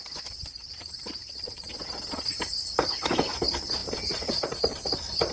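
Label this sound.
screwdriver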